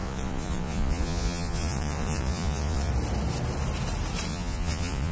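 Outdoor background noise with a low rumble and faint, scattered rustling crackles.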